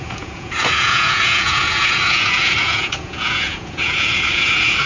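Toy battery drill from a take-apart race car kit whirring as it drives a plastic bolt into the car's wheel: it runs for about two seconds, stops briefly, then starts again.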